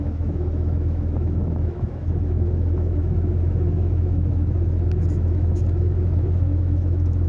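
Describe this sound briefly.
Airboat engine and propeller running with a deep steady hum.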